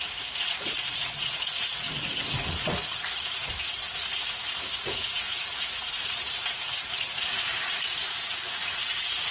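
Chicken thighs frying in a pan of oil and the water they have given off: a steady sizzle, with a few light knocks and a little more sizzle near the end as a piece is lifted to check its underside.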